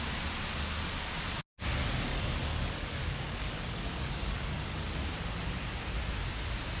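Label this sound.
waterfall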